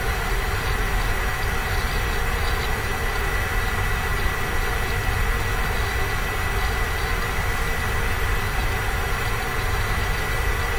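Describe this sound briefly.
Steady low rumble and hiss of the recording's background noise on an open microphone, with a faint steady high-pitched tone running through it and no distinct events.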